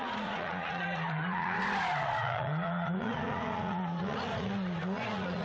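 Rally car engine approaching at racing speed, its pitch rising and falling several times as the driver works the throttle and gears.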